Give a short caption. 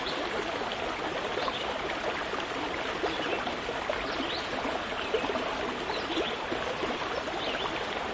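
Steady rushing water noise, like a running stream, with short high ticks scattered through it.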